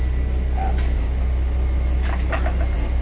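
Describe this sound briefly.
Steady, loud low machinery hum, unchanging throughout.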